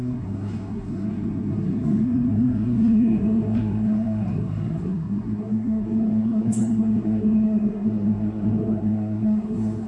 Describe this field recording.
singing in the Chromatico sculpture by lukas Kuhne